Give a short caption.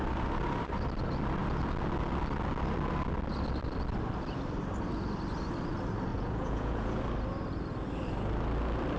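Go-kart motor running hard in a race.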